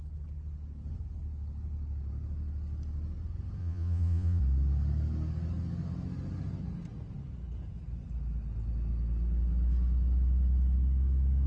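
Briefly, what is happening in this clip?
Cummins inline-six turbo diesel in a Dodge Ram 2500, heard from inside the cab, pulling away.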